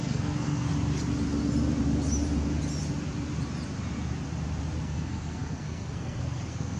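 Steady low hum of a motor vehicle's engine running, easing off a little about halfway through, with a few faint high chirps over it.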